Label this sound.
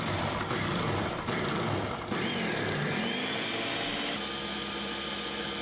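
blender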